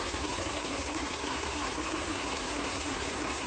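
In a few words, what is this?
diesel engine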